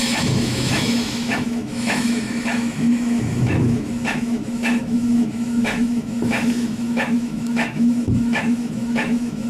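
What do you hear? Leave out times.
Distant fireworks banging now and then.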